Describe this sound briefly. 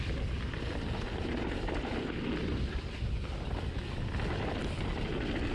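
Mountain bike running fast down a dirt singletrack, recorded on an action camera: tyres rumbling over the dirt, the bike rattling with occasional knocks over bumps, and wind rushing on the microphone.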